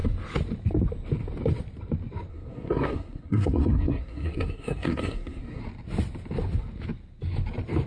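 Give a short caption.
Hands working a rubber shifter dust boot down around the shifter and over the lip of the console opening.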